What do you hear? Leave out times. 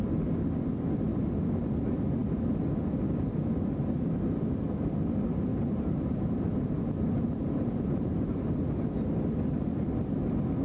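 Airbus A320's jet engines at take-off and climb thrust, heard from inside the cabin as a loud, steady low rumble.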